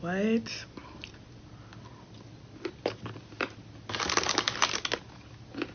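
A short rising hum from the eater at the start. Then scattered clicks and, about three and a half seconds in, a second-long burst of crinkling as a paper Chinese-takeout box is handled.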